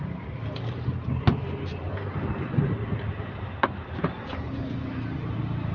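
Steady low traffic rumble, broken by a few sharp clicks and knocks, the loudest about one and a half seconds in.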